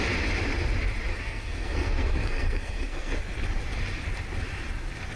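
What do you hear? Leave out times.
Wind buffeting an action camera's microphone during a ride down a snowy slope, with the hiss of snow under the sliding rider.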